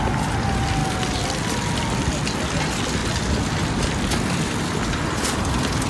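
City street ambience: a steady low rumble of traffic with faint clicks, and a brief thump near the end.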